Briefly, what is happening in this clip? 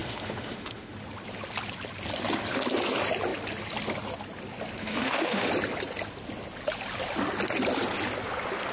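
Shallow water lapping and splashing over a pebble shore.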